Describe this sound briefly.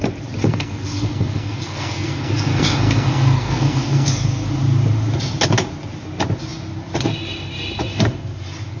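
Hard plastic parts of a semi-automatic washing machine's drain-valve housing being handled and fitted, giving scattered clicks and knocks over a steady low hum.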